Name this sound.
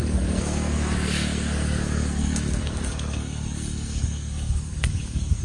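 background noise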